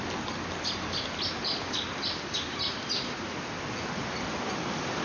Auf einem Pferdehof an einem milden Frühlingsnachmittag. Der Klang eines alten Gattertors, das sich im Wind bewegt, ein Pferd kaut Hafer, ein anderes Tier galoppiert vorbei, das Schnauben der Nüstern.
At a horse yard.
Projekt - Stadtklang//: Hörorte - topographic field recordings and social ambiences
Essen, Germany, 26 April 2014